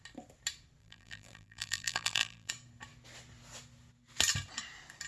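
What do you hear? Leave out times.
Steel hand tools and hardware clinking and clicking as a socket wrench and nuts are worked on engine cylinder studs.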